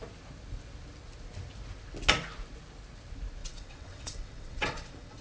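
Wood fire in an open fireplace crackling: a few sharp pops and ticks over a low rumble, the loudest about halfway through.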